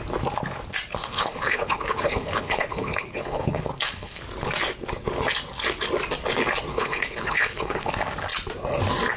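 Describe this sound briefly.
Close-miked eating sounds: wet chewing and lip smacking of saucy Buldak carbonara instant noodles and a chunk of Spam.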